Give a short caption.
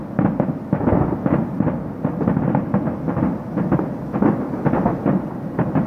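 Fireworks display.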